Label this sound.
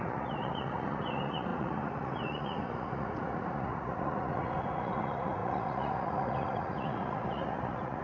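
bird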